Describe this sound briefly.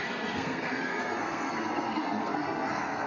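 Passenger train of coaches passing close by.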